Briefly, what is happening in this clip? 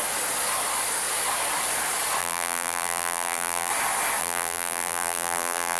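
Dry ice blasting gun firing compressed air and dry ice pellets at a car's rear suspension and underbody: a steady, loud hiss with no break.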